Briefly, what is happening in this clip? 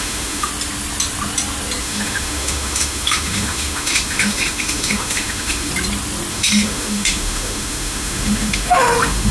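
Noodle gravy simmering in a metal wok.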